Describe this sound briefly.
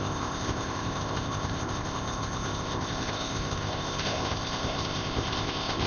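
Wood lathe spinning a reddish hardwood blank while a hand-held turning chisel cuts it: a continuous rasping hiss of the cut over the low hum of the lathe motor.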